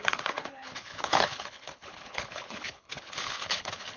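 Cardboard door of a chocolate advent calendar torn open by hand: a quick run of crackling rips and crinkles.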